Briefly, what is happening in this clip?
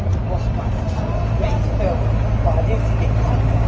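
Volvo B9TL double-decker bus's six-cylinder diesel engine and drivetrain heard from inside the upper deck while the bus is under way, a steady low drone.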